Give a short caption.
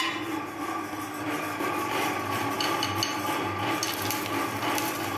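Electric meat grinder's motor running with a steady hum.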